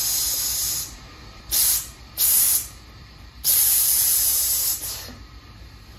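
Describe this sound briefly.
A person hissing "psst" and "shh" through the teeth to shoo a cat away.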